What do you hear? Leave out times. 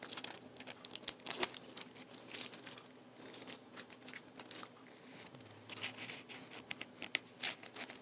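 Tape being peeled off a rolled diamond painting canvas, in short, irregular rips, with the canvas's plastic cover film crinkling as it is handled.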